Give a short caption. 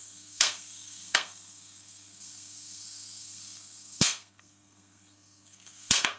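High-voltage electric arcs from a TV flyback transformer with tripler (about 20 kV) discharging across pencil graphite on paper: a steady hiss broken by loud sharp snaps at irregular intervals, some coming in quick clusters, over a steady low hum.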